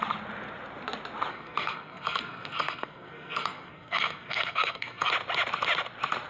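Airsoft rifles firing single shots as sharp, snapping cracks at an uneven pace. The shots are a second or so apart at first and come faster in the second half.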